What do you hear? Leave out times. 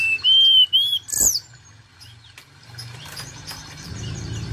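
Hill blue flycatcher singing.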